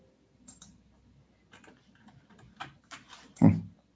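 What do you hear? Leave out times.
Scattered clicks and keystrokes on a computer keyboard and mouse.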